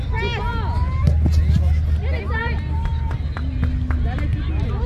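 Voices calling out across an outdoor field, none close enough to make out, over a steady low rumble. About a second in, one sharp knock stands out as the loudest sound.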